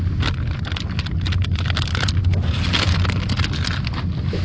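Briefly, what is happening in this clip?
Clear plastic zip-top bag crinkling and rustling as a hand reaches into it.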